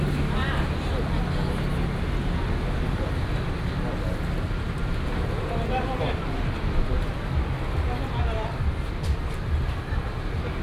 Firecrackers and fireworks, Traffic sound